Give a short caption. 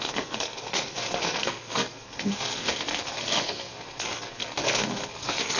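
Steady background hiss with scattered faint clicks and rustles.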